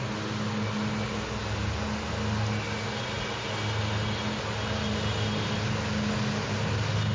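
A steady low mechanical hum that swells and eases slightly.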